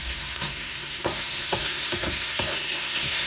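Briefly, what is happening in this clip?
Pak choy and red onion stir-frying in oil in a pan, sizzling steadily. A utensil clicks and taps against the pan at irregular intervals as the vegetables are stirred.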